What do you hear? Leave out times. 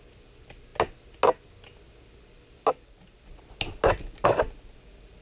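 Metal tools and engine parts clinking and knocking as a two-stroke motorcycle engine is taken apart on a workbench. About twenty sharp knocks come at uneven intervals, bunched in two clusters.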